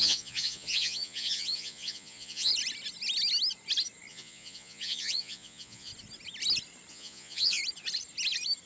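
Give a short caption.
Wild ducks calling.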